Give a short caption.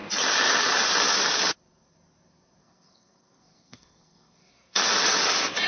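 MIG welder arc crackling as a bead is laid on a steel tube frame, in two runs.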